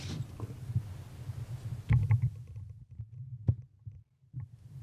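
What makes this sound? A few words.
cat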